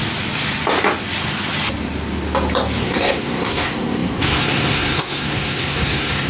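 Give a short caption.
Vegetables sizzling and frying in a metal wok while a metal spatula stirs them, with sharp clinks of metal utensils against the pan.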